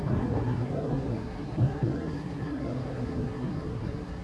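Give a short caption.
Thunder rumbling in repeated rolling surges through a heavy thunderstorm, over steady rain.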